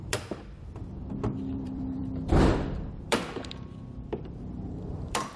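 Aviation snips cutting through the plastic of a car's front fascia: a few sharp snaps spaced a second or two apart, the loudest about halfway through.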